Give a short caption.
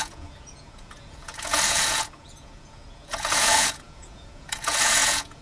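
Electric sewing machine stitching a curved seam around two layered fabric circles.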